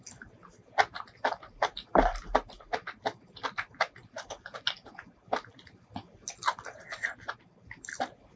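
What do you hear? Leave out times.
Close-miked chewing of spicy sauced seafood and mushrooms.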